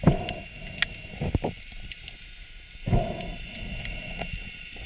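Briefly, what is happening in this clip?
Muffled underwater knocks and scrapes, heard through a camera housing, as a diver's knife pries a giant rock scallop off the rock.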